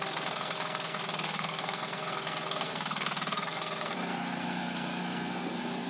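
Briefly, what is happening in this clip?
Breckner Germany mini excavator's single-cylinder air-cooled engine running steadily.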